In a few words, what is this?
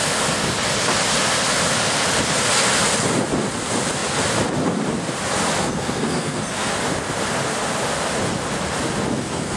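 wind and surf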